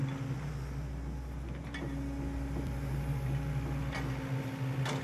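Steady low engine drone, with a few short sharp clicks about two seconds in, again about four seconds in, and twice near the end.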